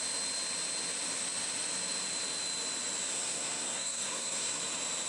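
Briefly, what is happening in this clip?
The twin General Electric CJ610 turbojets of a replica Messerschmitt Me 262 running on the ground.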